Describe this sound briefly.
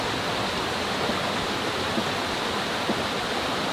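Steady rush of a stream's flowing water.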